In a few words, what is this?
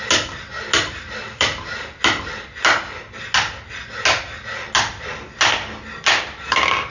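hammer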